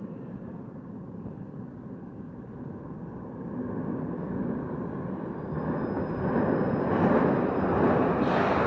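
London Underground Northern line train approaching through the tunnel: a rumble and rush of air that grow steadily louder, with a faint thin whine partway through and a hissing rush building in the last second or so as it nears the platform.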